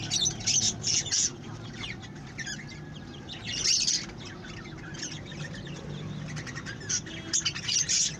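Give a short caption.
A flock of budgerigars chattering.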